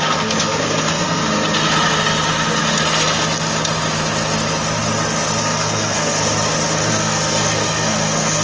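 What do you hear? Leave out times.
Kubota compact tractor's diesel engine running steadily under load, driving a rear-mounted rotary mower through tall grass and brush.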